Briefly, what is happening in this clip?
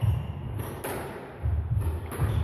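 Squash rally.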